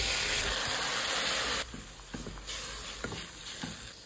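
Food frying in hot oil in a pan: a steady sizzle that drops suddenly to a quieter sizzle about two seconds in, with a few light clicks of stirring after that.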